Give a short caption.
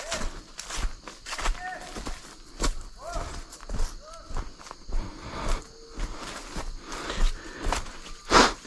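Footsteps crunching through dry leaf litter and brushing past undergrowth, walking at an irregular pace through dense forest brush. A steady faint high-pitched hum sits behind.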